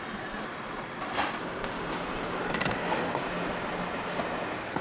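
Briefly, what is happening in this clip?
Stainless-steel hotel pans knocking and clinking now and then as they are handled and set into a steam table, over a steady background hum.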